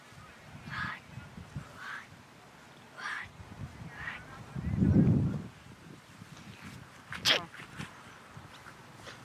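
Short honk-like animal calls repeating about once a second, with a brief low rumble about halfway through and a sharp sound near the end.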